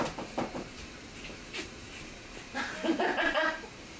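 A toddler laughing: a few short vocal sounds near the start, then a quick run of giggles about three seconds in, the loudest part.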